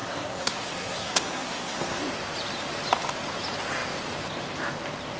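Steady outdoor hiss on a railway platform with irregular sharp ticks and taps, roughly one every second or so.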